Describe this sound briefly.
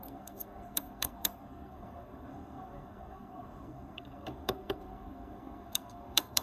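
Irregular small sharp clicks and taps of a screwdriver and fingers handling the metal chassis of a CD player's laser mechanism.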